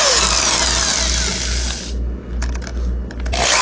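A DeWalt corded drill with a hole saw drilling out the closed end of a twist-throttle grip: it runs and winds down over the first two seconds, then a quieter gap with a few light clicks, and the drill starts up and cuts again near the end.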